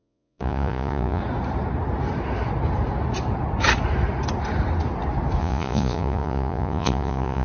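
Steady low outdoor rumble that starts abruptly after a moment of silence, with a few faint clicks and a brief louder sound near the end.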